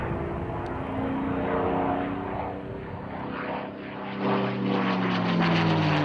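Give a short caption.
Packard Merlin V-12 engine of a P-51D Mustang making flying passes, running hard with a whistling note, its pitch sliding up and down several times as the fighter flies past.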